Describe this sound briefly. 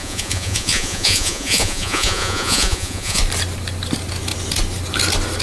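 Utility knife paring an ash spoon blank: a dozen or so short, crisp cuts at irregular spacing, over a low steady hum.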